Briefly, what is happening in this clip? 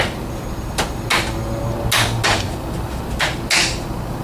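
Heel of the hand tapping a wooden drying-rack side frame down onto its dowel tips to seat it fully.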